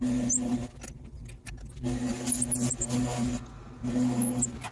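Unique Products cue lathe running as a drill bit bores the joint-pin hole in a hickory cue core: the motor hums steadily, with three louder stretches of drilling, the longest about a second and a half. The sound stays even, with no vibration or wobble, which the builder takes as the sign of a straight hole.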